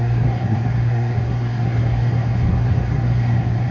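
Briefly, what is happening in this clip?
Steady low electrical hum with faint steady whine tones above it, unchanging throughout.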